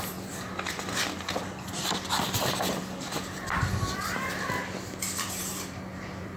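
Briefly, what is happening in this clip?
Notebook paper being handled as pages are turned and pressed flat: crisp crackles and taps.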